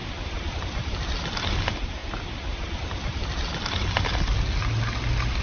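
StadtRAD Hamburg rental bicycle setting off and rolling over a gravel path. Its tyres give a steady crunching hiss, broken by a few short clicks, over a low rumble.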